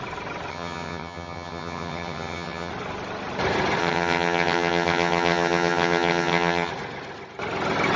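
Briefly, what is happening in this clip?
Small electric motor of a DIY toy tractor running with a steady whirring hum.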